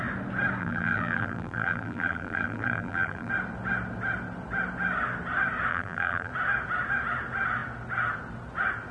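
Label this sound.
crow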